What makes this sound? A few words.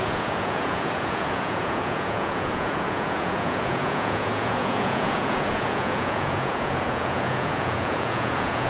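traffic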